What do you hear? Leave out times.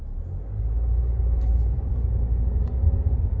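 Car driving heard from inside the cabin: a low, steady road and engine rumble.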